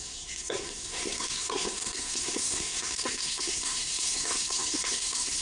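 Mustard seeds, cumin, chana dal and urad dal sizzling and crackling in hot oil in a kadai while a metal spoon stirs them: the tempering (thalippu) for pirandai thuvaiyal. Two louder sharp clicks come in the first two seconds.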